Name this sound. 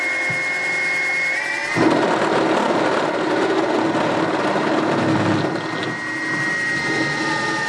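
milling machine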